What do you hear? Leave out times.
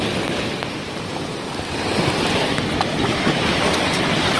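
Shallow sea surf washing in, with water sloshing around wading legs: a steady rushing that swells a few times.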